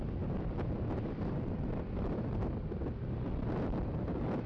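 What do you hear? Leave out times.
Loud, steady wind buffeting on the microphone of a camera riding on a moving motorcycle or scooter, a dense low rumble with no clear engine tone.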